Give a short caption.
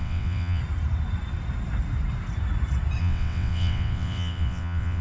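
Outdoor night ambience: a steady low rumble, with faint short high chirps now and then.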